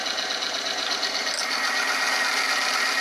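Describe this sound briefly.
Oil-film friction testing machine running: its electric motor turns a steel roller in engine oil against a loaded test sample, a steady hum with a rubbing, grinding noise.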